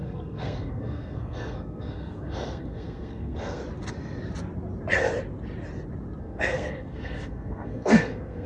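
A man breathing hard and fast from the exertion of a long push-up set, a string of short gasping breaths. Three louder breaths come about a second and a half apart in the second half, the last, near the end, the sharpest.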